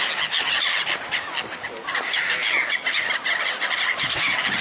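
A large flock of gulls calling all at once: a dense, continuous chorus of short, high cries from many birds, excited as they are being fed.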